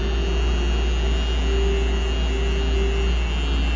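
Pink rotary permanent-makeup machine pen buzzing steadily while it tattoos an eyebrow.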